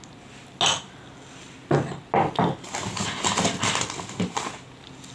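Small unglazed clay pots knocking against each other as they are handled: a sharp knock about a second in, two more a second later, then a stretch of clattering mixed with the rustle of a plastic bag.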